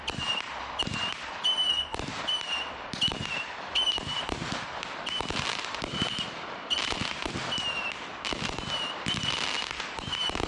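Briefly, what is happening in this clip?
Aerial fireworks going off in quick succession.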